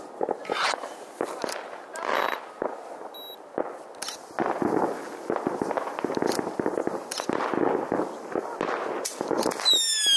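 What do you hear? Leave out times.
Fireworks display: bangs and crackling bursts.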